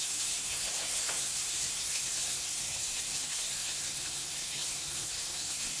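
Flour-and-rava-coated Bombay duck (bombil) fillets sizzling steadily in hot oil in a frying pan.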